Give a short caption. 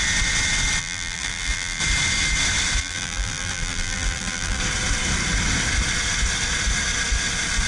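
Electric-converted Babetta moped's brushless outrunner motor whining steadily at cruising speed, over low wind rumble on the helmet camera's microphone.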